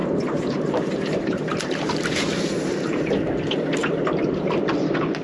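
Steady wind noise on the microphone, with water lapping and slapping against the hull of a small fishing boat in many short light hits.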